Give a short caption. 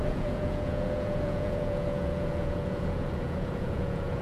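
Mercedes-Benz O407 bus heard from inside while under way: its diesel engine and drivetrain run steadily with a rumble and a whine.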